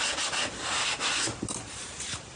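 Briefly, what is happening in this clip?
A hand rubbing across cardstock, pressing a freshly glued paper layer flat.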